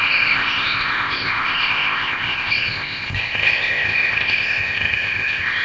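Canaries singing: quick, high warbling twitters, then, after a small click about three seconds in, a long, even rolling trill lasting about two seconds.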